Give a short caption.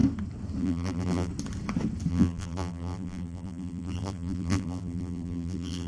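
Steady low hum of room noise with frequent light taps and clicks from kittens scampering and pouncing on toys on a fleece blanket.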